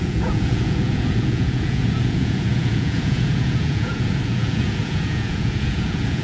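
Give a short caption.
Ocean surf breaking and washing in under a steady, loud, low rumbling noise.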